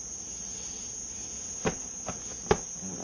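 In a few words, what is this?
cicada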